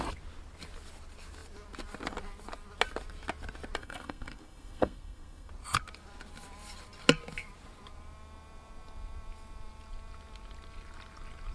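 Rustling and sharp clicks of food packaging and utensils being handled, then a steady buzzing tone from about eight seconds in.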